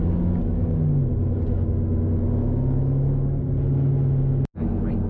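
A car engine and exhaust running at a steady pitch, dropping to a lower steady pitch about a second in. The sound cuts off abruptly for a moment near the end, then carries on.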